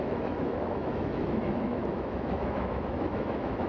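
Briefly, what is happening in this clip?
Freight train cars rolling past, steel wheels running on the rails in a loud, steady noise.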